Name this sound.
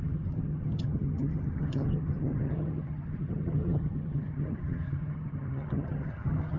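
wind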